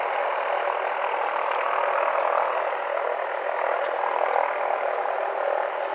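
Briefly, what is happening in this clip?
Small helicopter working an aerial trimming saw on a long line, heard at a distance as a steady rushing drone.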